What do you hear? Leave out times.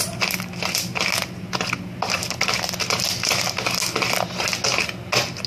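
Purple fluffy slime, made of glue and shaving foam, being stretched and kneaded by hand. It gives off a dense run of irregular sticky crackles and pops, the crackly sound slime-makers call crackalacky.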